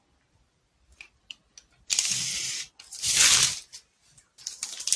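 Clear plastic sheet crinkling and rustling as it is unrolled and spread out by hand: a few light clicks, then three rustling bursts in the second half.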